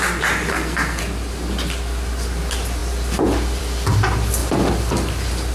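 Applause tailing off in the first second, then a steady low hum, then a handful of dull knocks and bumps from a laptop being set down and handled on a wooden lectern.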